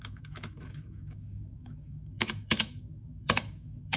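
Keys of an Azio keypad calculator pressed, about five sharp clicks in the second half with a few fainter taps before them, entering a banknote count into a running total.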